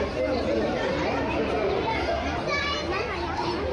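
Overlapping children's voices and visitor chatter, with a brief high-pitched cry about three seconds in.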